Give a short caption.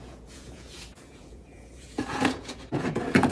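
Handling of a cardboard model-kit box: paper and plastic rustling and knocking as the instruction manual is pushed into the box among the runners.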